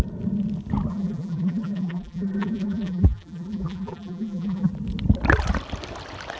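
Underwater reef crackle: scattered sharp clicks, typical of snapping shrimp, over a steady low hum. About five seconds in, the microphone breaks the surface and the sound turns to splashing water and wind rush.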